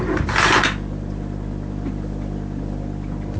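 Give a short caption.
Steady low hum of aquarium equipment such as the tank's pumps, with a few brief noises over it.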